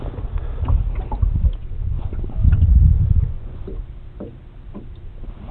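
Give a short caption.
Small waves slapping against a boat's hull, with a low rumble of wind on the microphone and a few light knocks and ticks.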